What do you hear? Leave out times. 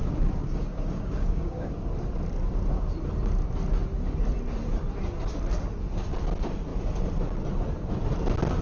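R188 subway car of a 7 express train running along the track, heard from inside the car: a steady rumble of wheels and running gear.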